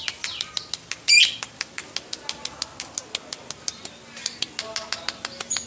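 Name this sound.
lovebird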